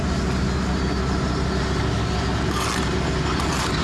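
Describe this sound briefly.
An engine running steadily.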